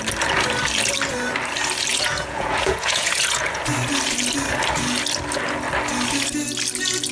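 Split chickpeas (chana dal) being swished and rubbed by hand in a bowl of water to wash them: irregular sloshing and splashing of water and grains, with one sharp knock about three seconds in.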